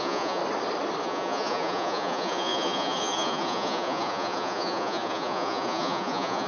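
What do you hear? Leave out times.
Outdoor ambience: a steady high-pitched insect chorus over an even background hiss of distant noise, with short bird chirps here and there.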